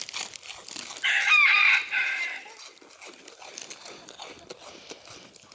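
A rooster crows once, about a second in, over the quieter crunching of a goat chewing a graham cracker.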